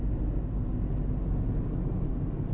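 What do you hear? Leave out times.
Steady low rumble of a car driving, heard inside the cabin: engine and tyre road noise at cruising speed.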